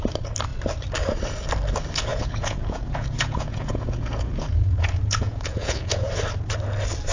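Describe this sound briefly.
Close-miked eating: crisp lettuce leaves wrapped around curry being bitten and chewed, with many small crunches and wet mouth clicks.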